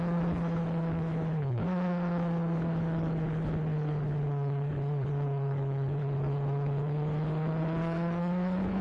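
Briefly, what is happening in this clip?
Motorcycle engine running loud and steady at road speed, its pitch rising and falling gently with the throttle.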